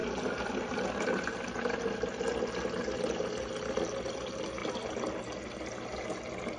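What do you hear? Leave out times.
Water from a KitchenAid refrigerator's door dispenser running in a steady stream into a plastic sports bottle, filling it on the automatic Favorite Fill setting. The splashing grows gradually quieter as the bottle fills.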